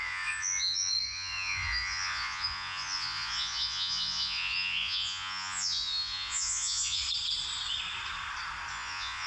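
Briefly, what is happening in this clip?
Many birds chirping and singing at once, a dense, continuous chorus of short overlapping calls.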